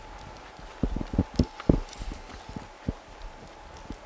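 Irregular soft knocks and taps on a table, picked up by a desk conference microphone, bunched about a second in, over a faint steady tone from the sound system.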